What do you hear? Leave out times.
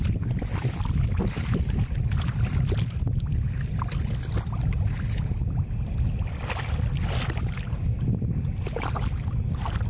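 Wind buffeting the microphone with a heavy, steady low rumble, over repeated splashing and sloshing of feet wading through shallow muddy water.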